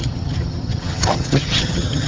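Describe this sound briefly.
Small paper cards being flicked one by one through a child's hands, close to a clip-on mic.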